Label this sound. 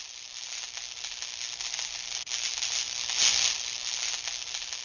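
hiss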